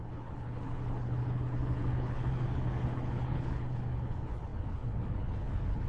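HGV lorry under way on the road: a steady low engine drone with road and tyre noise. It fades in just after the start, and the deepest part of the drone grows heavier about four and a half seconds in.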